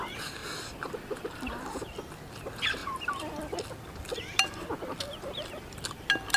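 Chickens clucking now and then in short calls, a few of them falling in pitch, over small sharp clicks of chopsticks against a porcelain bowl.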